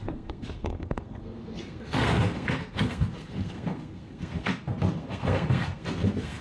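A cardboard shipping box being cut open with a knife: a longer tearing sound about two and a half seconds in as the blade runs through the packing tape, then a quick run of knocks and rustles as the cardboard flaps are handled.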